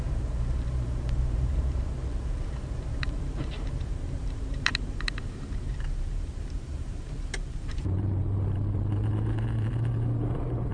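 Steady car engine and road rumble heard through a dash camera. A few sharp clicks or knocks come about three, four and a half and seven seconds in. Shortly after the last of them the sound changes abruptly to a different steady low hum.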